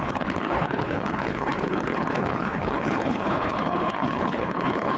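Large aerial fireworks display: a dense, continuous barrage of shell bursts and crackling with no pause. About three and a half seconds in, a long held high note comes in over the bursts.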